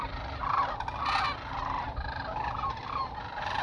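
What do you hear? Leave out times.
A large flock of sandhill cranes calling together: many rolling, bugling calls overlapping without a break.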